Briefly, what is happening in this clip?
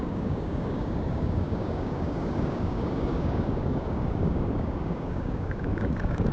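Wind buffeting the microphone over the steady wash of surf breaking on the shore.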